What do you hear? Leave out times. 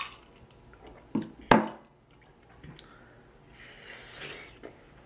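Dishes handled on a table: scattered light clinks and rustles.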